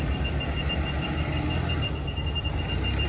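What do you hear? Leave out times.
Nissan 3,000 lb LP (propane) forklift engine running as the truck is driven.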